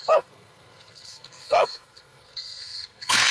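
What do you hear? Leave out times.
Coyote distress sounds: two short, sharp yelps that rise and fall in pitch.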